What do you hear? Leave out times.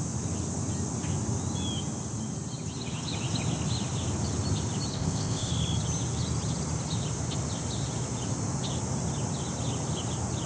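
Park ambience: a steady high-pitched insect chorus, with birds chirping in short rapid series now and then, over a low steady rumble of city background noise.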